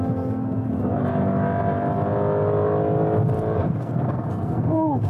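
The Lamborghini Urus's twin-turbo 4.0-litre V8, fitted with aftermarket downpipes, is heard from inside the cabin while driving at speed. Its engine note drones steadily over road rumble and rises slowly in pitch through the middle, as the car pulls harder.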